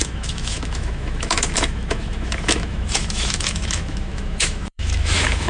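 Magnetic hematite beads clicking against one another as they are handled in a plastic bag: sharp, separate clicks every second or so, with the bag rustling near the end over a low steady hum.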